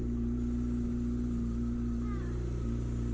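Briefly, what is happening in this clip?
2004 Yamaha R6's inline-four engine idling steadily, run to warm the oil so it drains more easily.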